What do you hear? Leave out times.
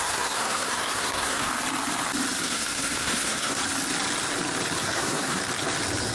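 Liquid rushing steadily into a wheel-cleaning bucket.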